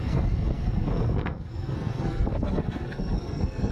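Wind buffeting the microphone over a motorcycle's engine running steadily while it is ridden along a dirt road.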